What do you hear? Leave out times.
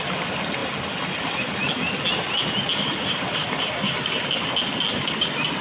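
Flowing river water, a steady rushing sound.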